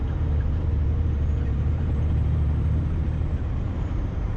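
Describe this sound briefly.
A semi truck's engine running steadily under way, heard from inside the cab.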